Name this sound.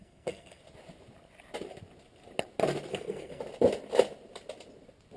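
footsteps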